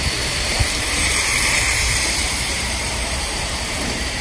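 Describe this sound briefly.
N scale PA and PB diesel locomotive models running on the layout track: a steady hiss of wheels and motors.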